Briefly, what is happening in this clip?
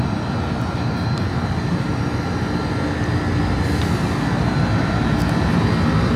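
City street traffic: a steady rumble of vehicle engines.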